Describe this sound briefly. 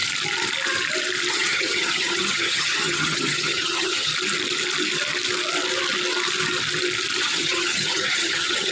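Raw marinated chicken pieces sizzling and crackling steadily in hot oil in a frying pan, with more pieces laid into the oil by hand.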